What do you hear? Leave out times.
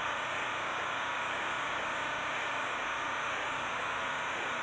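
Steady, unchanging hiss-like noise with no distinct events.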